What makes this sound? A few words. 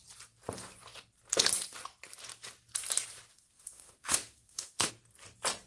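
slime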